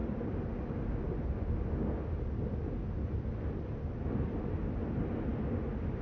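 Fagradalsfjall's erupting crater giving a steady, deep rumbling roar with no separate blasts standing out.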